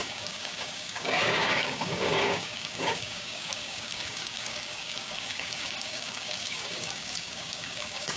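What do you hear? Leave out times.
Salmon patties frying in hot oil in a skillet: a steady sizzle full of small crackles and spits. A metal spatula works the patties in the pan.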